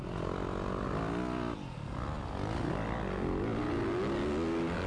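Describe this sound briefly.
Motocross bike engine being ridden hard, its pitch climbing under throttle and dropping off again over and over as the rider accelerates, shifts and brakes through the track's turns.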